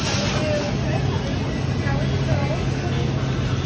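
Supermarket background noise: a steady low hum with faint, indistinct voices far off.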